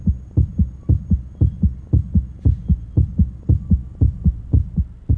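Fetal heartbeat from an ultrasound scan: quick, even thumps, about four a second, that fade and stop near the end.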